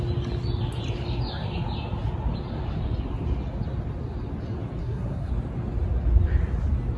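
Outdoor street ambience: a steady low rumble with a few short, high bird chirps about half a second in, and a couple more near the end.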